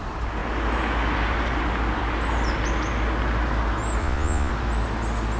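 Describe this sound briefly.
Outdoor ambience.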